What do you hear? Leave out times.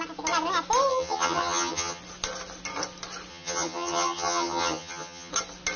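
Metal spatula scraping and stirring dry grains of boiled rice as they roast in a metal wok: rapid scrapes with the rattle and click of grains against the pan, over a steady low hum.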